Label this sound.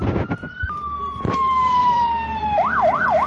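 siren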